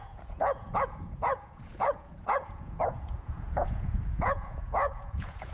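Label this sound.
dog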